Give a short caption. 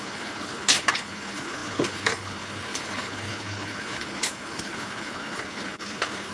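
Kitchen handling sounds on a wooden cutting board: bowls and vegetables set down and moved about, giving scattered knocks and light clatter.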